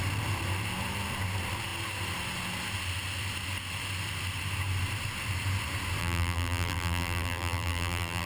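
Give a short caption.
Nissan 240SX rally car's engine running hard on a gravel stage, heard from inside the cabin, its note rising and falling with throttle over steady tyre and road noise.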